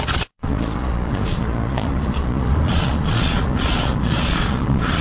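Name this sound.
rubbing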